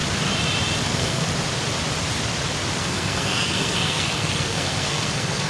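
Steady low rumble of distant road traffic. Two faint, brief high-pitched chirps come about half a second in and again about three and a half seconds in.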